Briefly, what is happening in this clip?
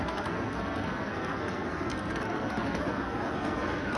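Model train cars rolling steadily along the layout track, a continuous rumble with faint scattered clicks from the wheels on the rails.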